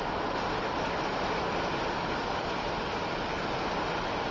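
Heavy summer downpour: a steady hiss of rain pouring onto a yard and splashing into standing puddles.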